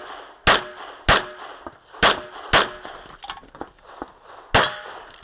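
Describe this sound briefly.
Stainless 1911-style semi-automatic pistol fired through a practical-shooting stage: about twenty shots at an irregular pace, many in quick pairs, with a short metallic ringing after some of them.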